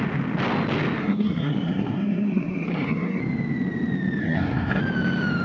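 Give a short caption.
Bombs whistling down in long falling tones, with a string of explosions, over a steady low rumble.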